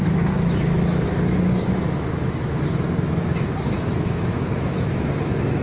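An engine running steadily with a low, even hum, a little louder in the first two seconds.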